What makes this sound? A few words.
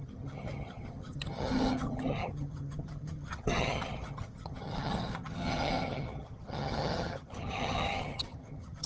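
breathing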